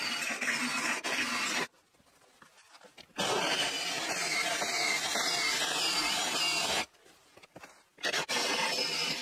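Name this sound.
drill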